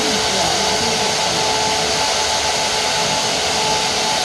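Hair dryer running steadily: a constant blowing whir with a faint steady hum.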